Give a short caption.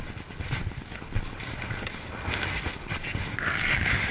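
Footsteps on snow with clothing rustle, irregular steps and knocks.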